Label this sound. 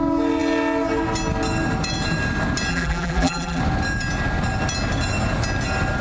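diesel locomotive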